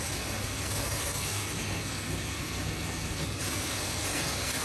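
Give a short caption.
Istobal M9+ rollover car wash in its wash cycle: water spraying onto the car with short louder bursts of spray.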